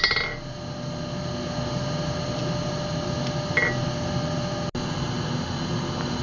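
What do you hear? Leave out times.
Hand hammer striking red-hot steel on an anvil while forging a carving chisel.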